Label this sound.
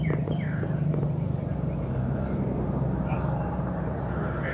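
bird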